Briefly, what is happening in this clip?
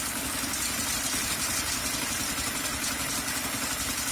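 Kentavr MB 1010DE-6 heavy walk-behind tractor's single-cylinder diesel engine running steadily as the machine drives along.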